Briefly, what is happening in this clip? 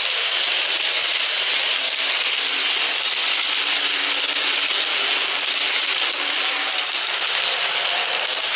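Model trains running on a layout: a steady rattle of small motors, gears and wheels on track.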